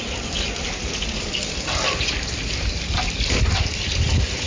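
Steady rushing water noise with a low rumble underneath, and a few light knocks a little past the middle.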